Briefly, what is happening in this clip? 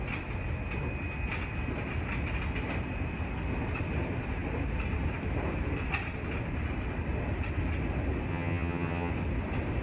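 Nankai 8300-series electric train running at speed, heard from on board: a steady rumble of wheels on rail, with sharp clicks of the wheels over rail joints now and then.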